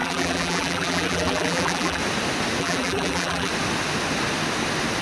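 Brooks Falls, a river waterfall, rushing steadily as white water pours over the lip of the falls.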